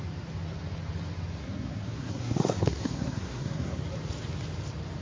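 Steady low background rumble, with a short cluster of three or four dull thumps about two and a half seconds in, the loudest sounds.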